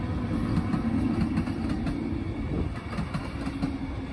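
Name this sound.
train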